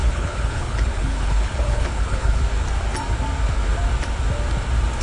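Steady low room hum with a few faint light ticks and rustles as hands fold and press the edge of sequined fabric.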